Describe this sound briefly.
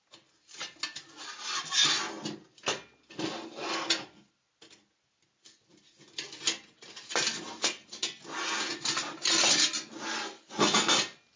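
Brittle rusted steel helmet pieces scraped and knocked about on a wooden bench in short, irregular bursts.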